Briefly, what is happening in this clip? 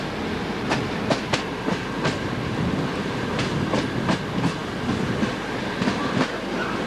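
Passenger train running along the line, heard from inside a coach: a steady rumble of the wheels with irregular clickety-clack over the rail joints.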